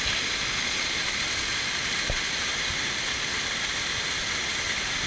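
Steady rushing of a mountain stream, with one short knock about two seconds in.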